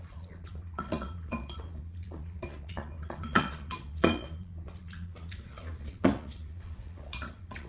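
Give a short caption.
Spoons and chopsticks clinking and scraping against ceramic bowls while eating.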